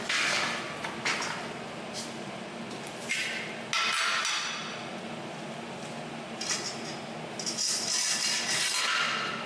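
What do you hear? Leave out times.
Irregular metallic knocks, clanks and clinks as steel tube sections and clamps are handled and knocked into position for welding, over a steady background hum.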